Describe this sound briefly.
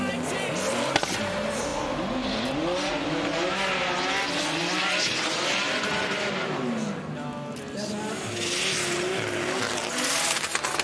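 Drift cars' engines revving hard and falling back over and over as they slide through a corner in tandem, more than one engine at once, with tyres squealing.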